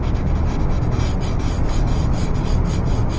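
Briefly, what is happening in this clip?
A paper blending stump rubbed over graphite shading on drawing paper in quick, even, short strokes, smoothing the pencil shading out.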